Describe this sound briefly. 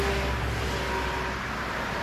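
Steady road traffic passing over a bridge.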